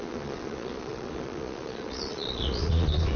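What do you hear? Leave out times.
Honeybees buzzing steadily around an open hive.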